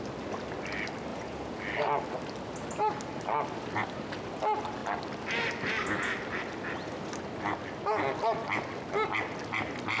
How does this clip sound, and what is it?
Soundscapes > Nature
pink flamingo at Branféré
bird, birdsong, field-recording, nature